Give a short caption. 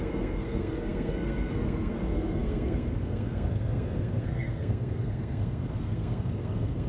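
Boeing 737's twin turbofan engines heard from inside the cabin during the take-off roll.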